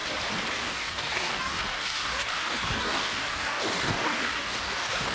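Steady rushing and lapping of water on a lazy river, heard from a tube riding the current.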